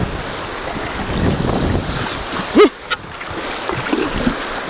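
Rough river rapids rushing and splashing around a dugout canoe as it is paddled through, with wind buffeting the microphone. About three seconds in comes one brief, loud pitched sound that rises and then falls.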